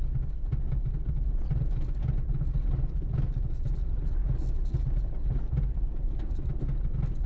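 Small 4x4 driving down a loose gravel track: a steady heavy rumble of engine and tyres, with many scattered clicks and knocks of stones under the wheels.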